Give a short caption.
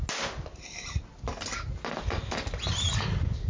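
Handling and movement noise: a string of irregular sharp clicks and knocks with some scraping between them.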